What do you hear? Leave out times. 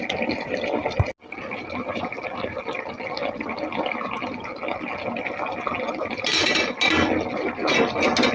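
A pot of plantain and vegetable curry boiling hard, a steady bubbling hiss that breaks off briefly a few times.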